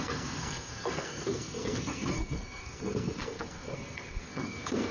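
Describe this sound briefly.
Automatic N95 cup mask production machine running, with a continuous mechanical clatter.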